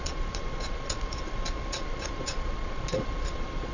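Soldering iron tip being cleaned, giving light scratchy clicks about four times a second, with a louder knock near the end.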